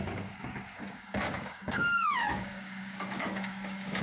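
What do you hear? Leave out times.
Refuse truck with a Geesinknorba GPM IV body and Combi-split bin lifters running, with a steady hum from its engine and hydraulics. Wheelie bins are lifted and tipped, with loud clattering and banging at several points.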